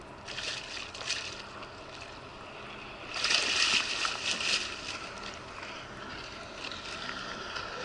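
A fluke being scooped into a landing net beside the kayak, water splashing loudly for about a second and a half starting a little over three seconds in, with smaller splashing near the start and water lapping at the hull throughout.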